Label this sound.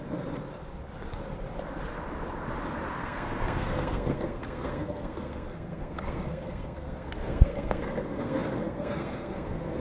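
longboard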